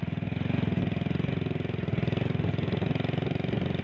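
An engine running steadily at an even speed, with a fast, regular pulse.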